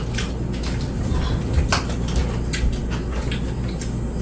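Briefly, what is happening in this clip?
Cutlery clinking and tapping against plates and dishes at a meal: scattered light clicks.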